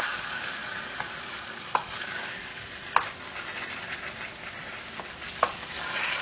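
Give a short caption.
Chicken, broccoli and yellow pepper sizzling in a hot wok as a wooden spoon stirs and scrapes them.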